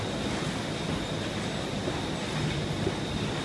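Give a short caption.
DingShung FoliuMaster FM-1050 film laminating machine running in production: a steady mechanical rumble and clatter of rollers and drives, with a thin high whine held over it.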